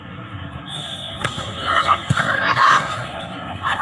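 A volleyball struck hard by a hand, one sharp smack about one and a half seconds in, followed by players shouting.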